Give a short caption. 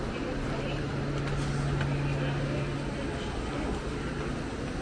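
Busy railway station platform: a steady low hum, with the shuffle and faint murmur of a crowd climbing the stairs.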